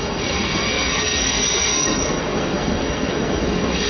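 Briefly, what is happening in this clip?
Steel wheels of a slowly moving double-deck passenger train squealing on curved track and points, a high whistling screech that comes and goes in repeated waves over the low rumble of the rolling train.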